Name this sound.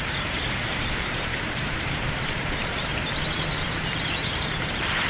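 park ambience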